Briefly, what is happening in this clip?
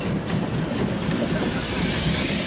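A steam train passes close by. The locomotive's exhaust beats give way to the rolling rumble and clickety-clack of the box wagons going past.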